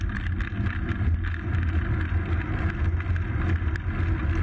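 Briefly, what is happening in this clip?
Wind buffeting and road rumble picked up by a GoPro Hero 2 mounted on the seat post of a moving bicycle.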